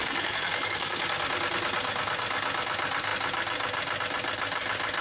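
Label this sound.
model steam engine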